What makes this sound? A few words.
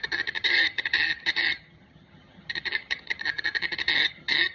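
duck call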